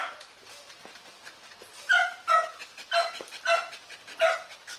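Rottweiler whining in an eager greeting: one cry right at the start, then a run of five short high-pitched whines from about two seconds in.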